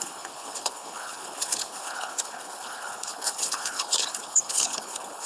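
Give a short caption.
Great tits and a blue tit pecking at food in a wooden feeder.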